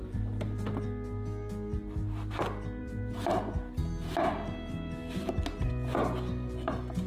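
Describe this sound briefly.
Chef's knife slicing eggplant into thick pieces on a bamboo cutting board: sharp knife strikes against the board, about seven of them, unevenly spaced.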